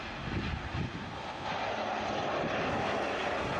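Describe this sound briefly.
Jet engines of a Malaysia Airlines Boeing 737 landing and rolling out, a steady rush that grows louder.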